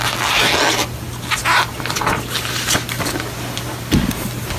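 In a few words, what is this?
plastic crinkling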